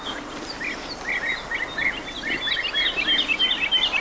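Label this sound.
songbird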